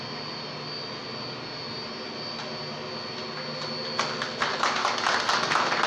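Steady drone of machinery with a thin high whine, joined about four seconds in by a group of people clapping.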